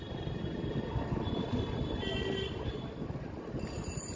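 Street traffic heard from a moving motorbike: steady engine and wind noise, with a short vehicle horn toot about halfway through.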